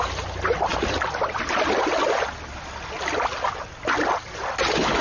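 Water splashing and lapping, a noisy wash that changes character twice as the scene switches.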